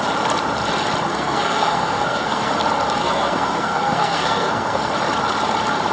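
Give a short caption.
A boat's engine running at a steady pitch, with wind and water noise.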